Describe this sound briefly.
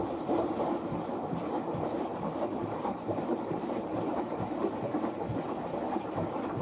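LG AiDD Steam direct-drive front-loading washing machine in its final rinse.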